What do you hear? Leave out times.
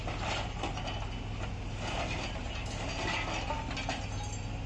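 Kobelco SK140 excavator's diesel engine running steadily as its hydraulic grab bites into and drops debris, with repeated irregular crunching and clinking of rubble and scrap.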